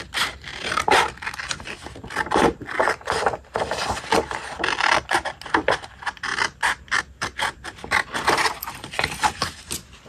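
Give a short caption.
Scissors cutting through paper.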